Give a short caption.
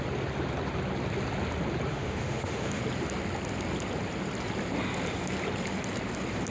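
Fast-flowing creek current rushing steadily past the bank.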